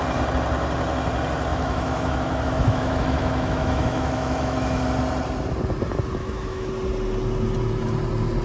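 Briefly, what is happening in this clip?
Case International 9180 articulated tractor's 375 hp diesel engine running steadily.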